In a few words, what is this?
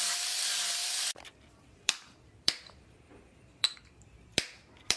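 woodworking tools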